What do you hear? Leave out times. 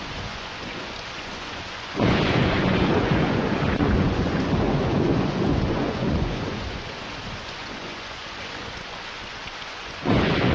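Thunderstorm.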